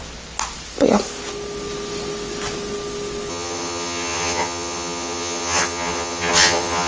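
A faint steady hum, one low tone with a fainter higher one above it, starting about a second in. A sharp click comes just before it, and a brief scratchy stroke of a hairbrush through hair comes near the end.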